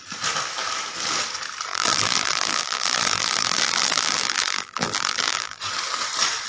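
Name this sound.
plastic bag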